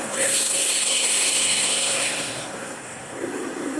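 A long draw through a pen-style e-cigarette vape: a steady airy hiss lasting about two seconds, then fading away. It is a weak hit.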